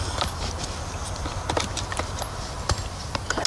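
Chainsaw chain being handled on the bar, its steel links and cutters giving faint scattered clicks and light rattles, with one sharper click near the end.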